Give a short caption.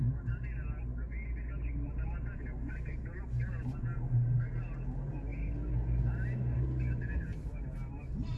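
Steady low drone of a car's engine and tyres heard from inside the cabin while driving, with muffled voices over it.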